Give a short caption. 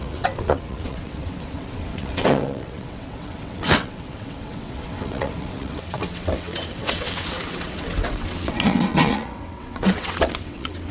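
Working restaurant kitchen: scattered sharp knocks and clinks of knives, bowls and utensils on wooden counters, over a steady background sizzle and hum.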